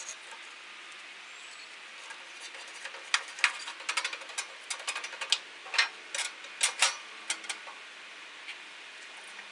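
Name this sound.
grill utensils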